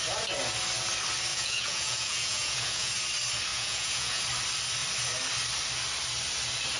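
Tomatoes, onion and chili frying in oil in a metal wok, sizzling steadily, with a metal spoon stirring through the pan and a few faint ticks against it.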